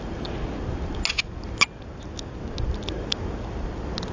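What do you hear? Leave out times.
A few sharp clicks and snaps.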